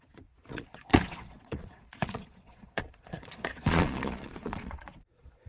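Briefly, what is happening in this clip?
A small hand tool striking and scraping a cave's fire-heated rock ceiling, with many sharp irregular knocks and chips of rock and grit falling.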